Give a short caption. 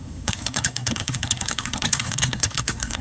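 Fast, continuous typing on a Solidtek ACK-260UA computer keyboard.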